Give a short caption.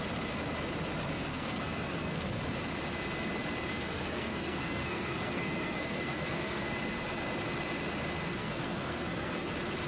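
Helicopter turbine and rotor noise, a steady dense roar that changes abruptly in character a few times.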